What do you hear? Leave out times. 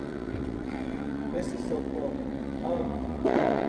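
Indistinct talking over a steady hum.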